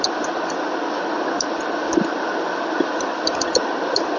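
Computer keyboard keys clicking in scattered, irregular keystrokes, typing and deleting, more tightly spaced near the end, over a faint steady hiss.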